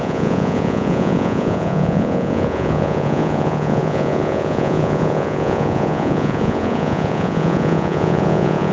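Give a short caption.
Airboat's engine and aircraft-style propeller running very loud at speed, its pitch stepping and sliding up and down several times.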